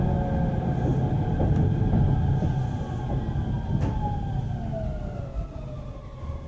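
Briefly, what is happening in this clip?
Onboard running sound of a Shin-Keisei 8900 series train: heavy wheel-on-rail rumble under the whine of its Mitsubishi IGBT VVVF inverter and traction motors, which falls steadily in pitch and grows quieter as the train slows under braking.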